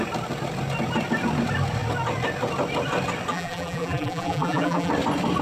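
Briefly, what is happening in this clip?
A motor running with a fast, even pulse.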